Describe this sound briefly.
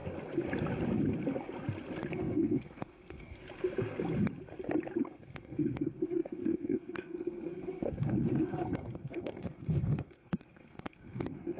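Muffled water sloshing and gurgling around a snorkeler's underwater camera, swelling and falling unevenly.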